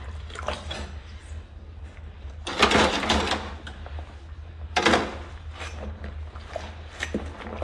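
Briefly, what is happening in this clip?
Dishwashing by hand in a sink of soapy water: a sponge scrubbing cutlery, with irregular swishes and splashes and a few louder splashes, over a low steady hum.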